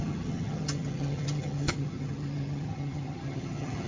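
A Toyota Kijang Innova's 2.0-litre four-cylinder petrol engine idling steadily. Three sharp clicks come over it between about one and two seconds in.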